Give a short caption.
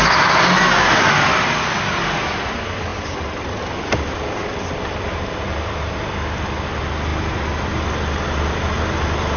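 Mercedes Actros 1840's straight-six diesel idling steadily.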